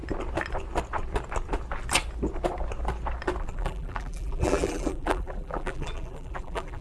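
Slurping spicy cold noodles (naengmyeon) and chewing, with many small wet mouth clicks and a longer slurp about four and a half seconds in.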